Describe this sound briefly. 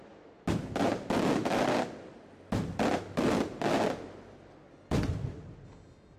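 Maltese festa aerial firework shells bursting: a long run of loud bangs, some single and some in quick clusters of three or four. Each bang rings away in a rolling echo before the next volley.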